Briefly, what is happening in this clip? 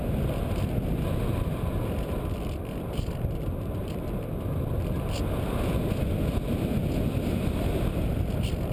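Loud, steady rush of airflow over a Radian RC glider's onboard camera in flight, with a faint steady whine.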